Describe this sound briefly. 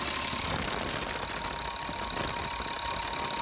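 Caterpillar 3126 inline-six diesel truck engine idling steadily on a test run, with an even, rhythmic diesel beat.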